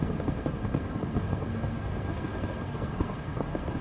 Kaohsiung Station, Kaohsiung City - Hand luggage
Hand luggage in the old Railway Station Square, Sony PCM D50
苓雅區 (Lingya), 高雄市 (Kaohsiung City), 中華民國, 5 April 2012